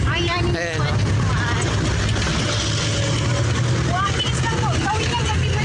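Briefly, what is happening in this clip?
Jeepney engine and road noise heard from inside the open-sided passenger cabin while riding, a loud, steady low rumble.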